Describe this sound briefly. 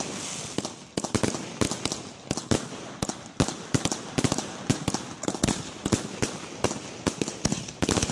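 Aerial fireworks going off in a rapid barrage.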